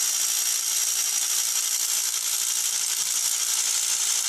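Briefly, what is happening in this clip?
Corded electric drill with a 12 mm masonry bit boring into stone.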